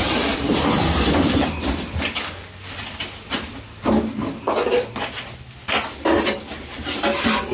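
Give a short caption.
Hand tools scraping and rubbing against a plasterboard ceiling, in irregular strokes with scattered short knocks and taps.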